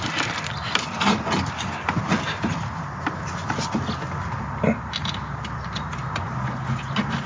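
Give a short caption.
Irregular light clicks and knocks as the oil catch can and its mounting bracket are handled and fitted into the engine bay, over a low steady hum.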